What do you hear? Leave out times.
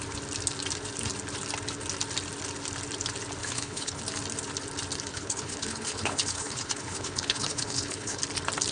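Several juvenile Virginia opossums chewing banana with open mouths: a dense run of quick, wet smacking and clicking sounds. A steady low hum lies under it.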